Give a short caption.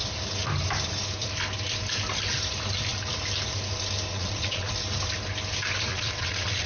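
Kitchen tap running into a sink.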